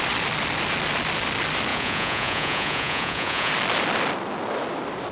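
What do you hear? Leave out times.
Loud engine and wind noise at the open door of a small high-wing jump plane.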